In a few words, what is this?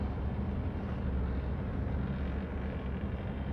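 engine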